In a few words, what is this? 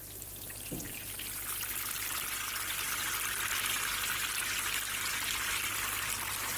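rain simulator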